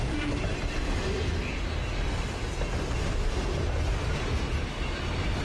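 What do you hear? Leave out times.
Freight train of autorack cars rolling past close by: a steady loud rumble of steel wheels on rail, with a rapid clickety-clack of wheels passing over rail joints.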